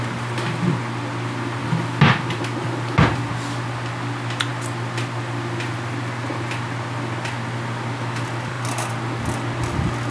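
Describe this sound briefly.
Steady low hum under a scatter of light clicks and knocks from the steel levers of a dismantled dial bathroom scale being handled.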